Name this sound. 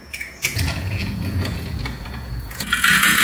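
marbles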